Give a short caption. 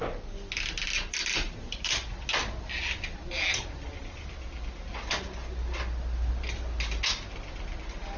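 Irregular metallic clicks and knocks of tools and bicycle parts being handled as a bike is worked on in a repair stand.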